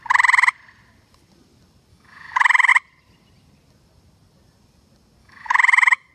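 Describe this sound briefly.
A tree frog's mating calls.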